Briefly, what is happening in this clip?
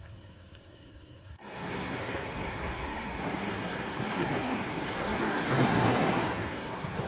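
Small waves washing onto a sandy beach, the surf swelling and easing, with wind on the microphone.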